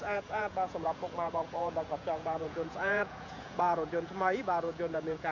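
A person talking continuously, with a steady low hum underneath.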